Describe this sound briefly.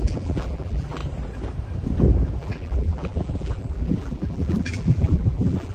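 Footsteps on a paved path at an easy walking pace, faint and evenly spaced, with a few low rumbles in the background.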